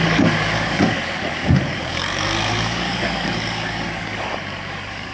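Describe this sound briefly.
Kubota M6040 tractor's diesel engine labouring under load as the tractor churns through deep mud.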